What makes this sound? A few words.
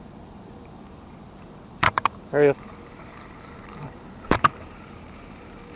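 knock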